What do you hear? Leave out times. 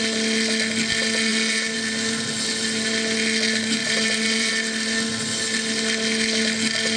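CNC mill spindle running with a small end mill cutting Stone Hopea Burl wood on a rotary fourth axis: a steady whine.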